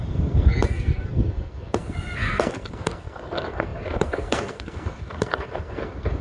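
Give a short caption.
China Red High Kick 144-shot fireworks cake firing: a long irregular run of launch thumps and shell bursts.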